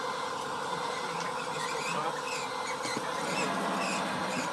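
Hydraulic tipping system of a 1/14-scale RC tipper truck running as the dump bed lifts: a steady buzzing hum that grows stronger about three and a half seconds in, with short high squeaks over it.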